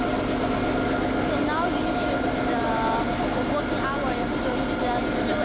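Street sweeper running: a steady mechanical hum with several constant tones from its motors, with faint voices behind it.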